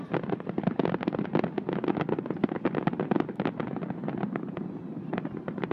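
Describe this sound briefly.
Large fireworks display: shell bursts and crackling in rapid, overlapping succession, with no pause.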